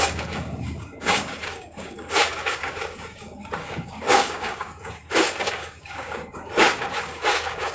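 Wet cloth being scrubbed and squeezed by hand over a plastic drum of water: squelching, splashing swishes about once a second.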